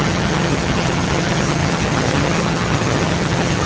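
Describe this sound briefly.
Churning propeller wake behind a moving boat, a steady rush of water with wind, over the boat's engine running with an even low hum.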